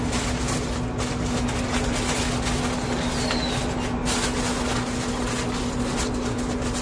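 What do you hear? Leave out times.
Aluminium foil crinkling and crackling irregularly as hands fold it tightly around a brisket.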